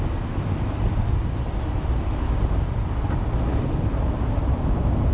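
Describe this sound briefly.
Steady road and wind noise from a car driving along a highway, a constant low rumble with a hiss on top.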